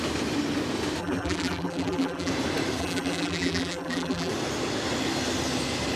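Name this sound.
freight train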